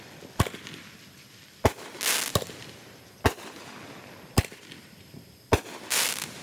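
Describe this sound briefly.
Fireworks going off.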